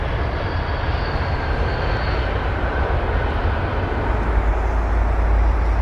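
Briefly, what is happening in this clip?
Jet airliner passing low on its landing approach.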